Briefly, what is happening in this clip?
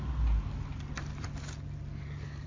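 Knife cutting through a crisp grilled toast on a wooden board: scattered, irregular crunches and crackles of the toasted crust, over a steady low hum.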